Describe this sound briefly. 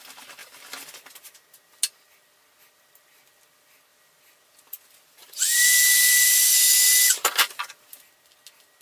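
Aerosol can of WD-40 spraying in two hissing bursts.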